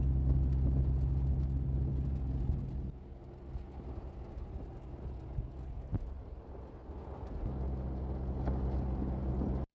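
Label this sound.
vehicle engine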